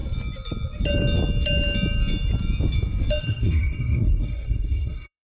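Bell hanging from a grazing cow's neck clanking irregularly, about two to three clanks a second, over a steady low noise. It cuts off suddenly about five seconds in.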